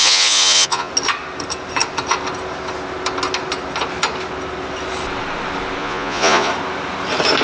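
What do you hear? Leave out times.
Power drill boring into a cast bronze skate truck hanger held in a vise.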